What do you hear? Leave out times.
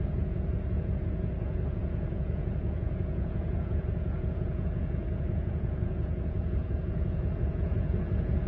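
Steady low rumble of a fire engine's diesel engine running, with a constant drone and no breaks.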